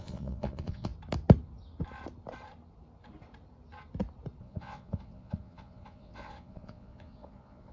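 Commodore Amiga 600's internal 3.5-inch floppy drive reading a disk: a low motor whir under irregular clicks and knocks of the head stepping, the loudest about a second in.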